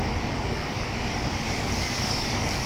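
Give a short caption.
N700A-series Shinkansen train pulling out of the platform, its cars running past at rising speed with a loud, steady noise of wheels on rail.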